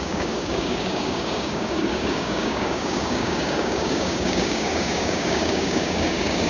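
Steady rush of fast-flowing stream water, growing gradually louder toward the end.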